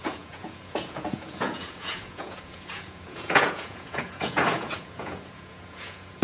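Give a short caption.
Bricklaying with a steel trowel: irregular sharp clinks and scrapes of the trowel against the mortar bucket and bricks as mortar is scooped and bricks are set.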